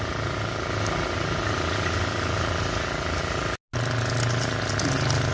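Water running from a hose into a water pump's corrugated suction hose to fill it, over a steady low motor hum. The sound drops out for an instant about three and a half seconds in.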